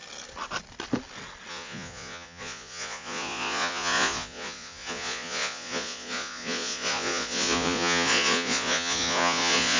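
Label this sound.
ice skates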